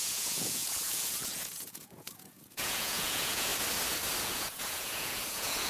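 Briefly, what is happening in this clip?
Battery-powered Flextailgear Max Pump 2 Pro electric air pump inflating a sleeping mat: a steady rush of air with a steady motor whine.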